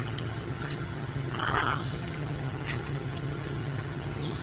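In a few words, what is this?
macaw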